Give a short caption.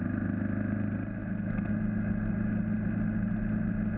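BMW G650GS single-cylinder motorcycle engine running under way, its pitch slowly rising as it gathers speed.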